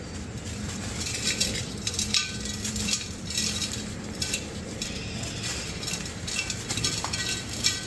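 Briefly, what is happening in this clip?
Dry, reused sand-cement block being crushed and crumbled by hand into a terracotta clay pot. It makes a continuous gritty crackling and crunching as grains and chunks break and pour into the pot. A steady low rumble runs underneath.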